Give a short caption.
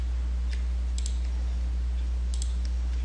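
Computer mouse clicking faintly.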